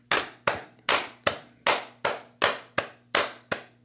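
Hands clapping a steady eighth-note rhythm, two claps to each beat of an 80 bpm metronome, about two and a half to three claps a second.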